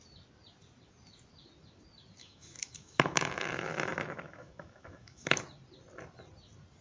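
Small birds chirping faintly in the background. Louder handling noises cut across them: a rough scrape lasting about a second, about three seconds in, then a sharp click about two seconds later.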